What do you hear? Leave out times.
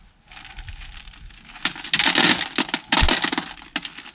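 Ear of dried field corn being shelled by hand over a plastic bucket.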